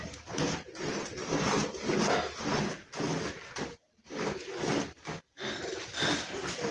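Hand milking a cow: milk squirting from the teats into a metal bucket of frothy milk in short, rhythmic squirts about twice a second. The sound cuts out twice, briefly, past the middle.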